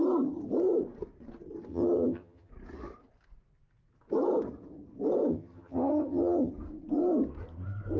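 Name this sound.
pig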